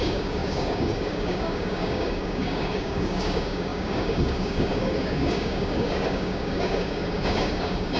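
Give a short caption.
Interior running noise of a diesel railcar under way: a steady rumble of engine and running gear, with the wheels clicking over rail joints at intervals.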